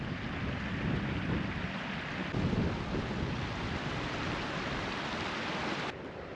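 Steady rushing of a stream flowing under a stone bridge, mixed with a low rumble of wind on the microphone. The sound drops suddenly to a quieter level about five and a half seconds in.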